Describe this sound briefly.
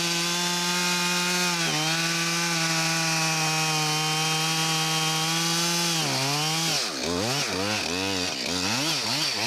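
Husqvarna chainsaw at full throttle cutting into a willow log, its pitch dipping briefly under load a couple of times.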